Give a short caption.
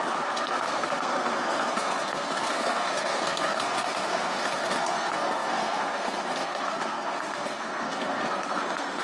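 Miniature railway train running along the track: a steady rumble of small steel wheels on the rails with frequent clicks over the rail joints, heard from the riding car.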